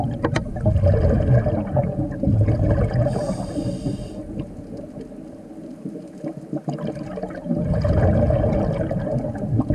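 Scuba diver breathing through a regulator underwater: a long bubbling rumble of exhaled air, a short hiss of inhaling about three and a half seconds in, a quieter spell, then another bubbling exhale from about eight seconds in.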